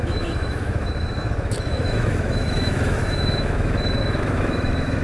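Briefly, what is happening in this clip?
Bajaj Pulsar NS200's single-cylinder engine running steadily under way at low speed, with wind and road noise.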